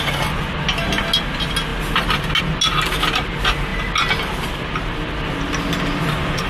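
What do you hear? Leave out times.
Sharp metallic clicks and clinks as a KTM Duke shock absorber is worked in a steel spring-compressor jig, coming in quick clusters over a steady low background hum.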